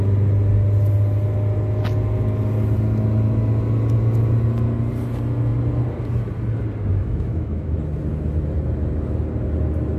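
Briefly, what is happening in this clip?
Car engine and road noise heard from inside the cabin while driving: a steady low drone whose engine pitch slowly rises and falls with speed, with a few faint clicks.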